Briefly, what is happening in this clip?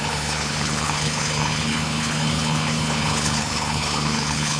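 Carlton SP 7015 self-propelled stump grinder's engine running steadily.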